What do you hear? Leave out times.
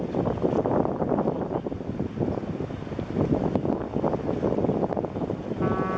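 Wind buffeting the microphone in uneven gusts.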